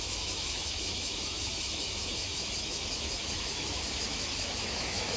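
Steady outdoor background noise: a low rumble underneath, with insects buzzing high and steady.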